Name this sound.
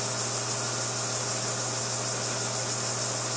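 dough mixer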